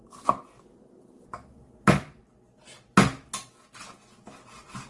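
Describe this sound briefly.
Kitchen knife chopping on a wooden cutting board.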